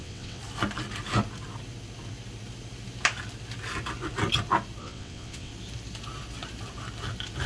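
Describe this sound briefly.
Kitchen knife cutting a red bell pepper on a plastic cutting board: irregular sharp knocks of the blade against the board, with quieter crisp slicing and handling between them.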